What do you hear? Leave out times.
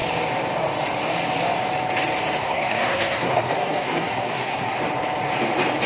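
Shielded metal arc (stick) welding on a steel pipe: the arc's steady sizzling crackle, turning sharper and more irregular.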